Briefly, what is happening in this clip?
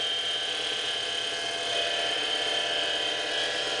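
7x16 mini lathe running, its spindle and motor giving a steady whine made of several steady tones, while a carbide tool on a CNC slide turns A2 tool steel.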